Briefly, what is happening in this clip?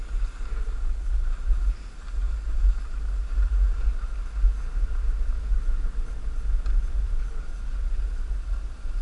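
Wind buffeting the microphone of a camera carried by a snowboarder riding down a groomed slope, a steady low rumble that rises and falls.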